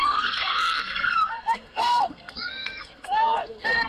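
High-pitched children's voices shouting and cheering: one long drawn-out call, then several short shouts.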